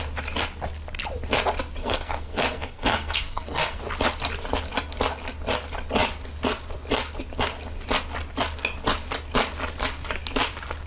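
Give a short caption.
Close-miked eating sounds of a person chewing sundae hot pot with blood sausage and ramen noodles: wet chewing and lip smacks in quick clicks, broken by a few slurps.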